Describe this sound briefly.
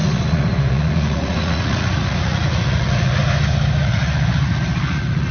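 Metra EMD F40PH diesel locomotive passing close at the rear of its commuter train: a loud low diesel rumble with railcar noise that fades steadily as the train pulls away.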